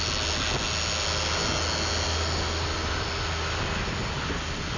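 Motorboat running at speed: a steady low engine drone under the loud rush of wake water and wind.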